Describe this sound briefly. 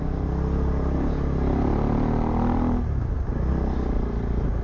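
KTM 390 Adventure's single-cylinder engine running under way on a rough road, its revs rising and falling.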